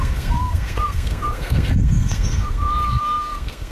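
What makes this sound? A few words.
whistling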